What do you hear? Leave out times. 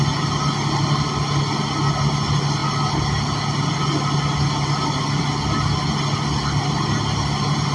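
Cabin noise of an El Dorado National Axess CNG transit bus (Cummins Westport L9N engine, Voith automatic transmission) under way, heard from a rear seat: a steady low engine and drivetrain hum mixed with road noise.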